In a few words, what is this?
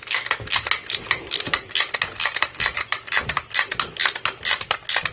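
ratchet wrench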